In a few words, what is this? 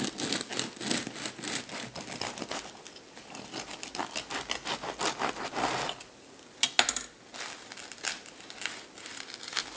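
bread knife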